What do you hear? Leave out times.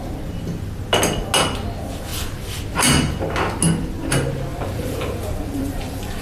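Metal wrench clinking against a chrome wall fitting while a flexible water-hose connection is worked on.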